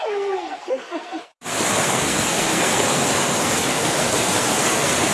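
Floodwater rushing across a road in a strong torrent: a steady, even rush of water that starts suddenly about one and a half seconds in. Before it, brief voices cut off abruptly.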